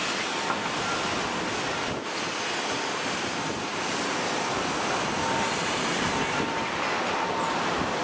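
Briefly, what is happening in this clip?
Airliner jet engines at high power on the runway, a loud steady roar with a faint whine, mixed with wind buffeting the microphone.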